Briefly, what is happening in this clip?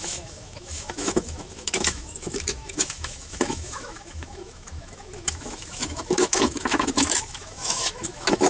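Irregular clicks, knocks and rattles of a CRT TV's main circuit board and its wire harness being handled and lifted out of the chassis.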